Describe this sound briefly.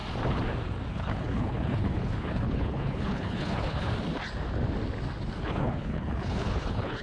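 Wind buffeting a skier's camera microphone at speed, over the steady hiss of skis running on groomed snow, with a few short sharper scrapes as the edges bite in turns.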